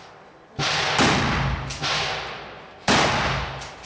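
Four gunshots from a competitor's gun, fired in quick, uneven succession, each followed by a long ringing echo that dies away.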